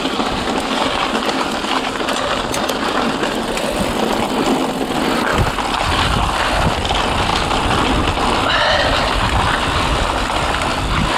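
Mountain bike rolling fast over a dirt singletrack trail: steady tyre and trail noise, with the bike thumping over bumps a few times from about halfway on.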